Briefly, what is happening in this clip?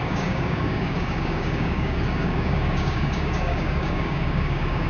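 Steady low machine hum and rumble of heavy equipment running.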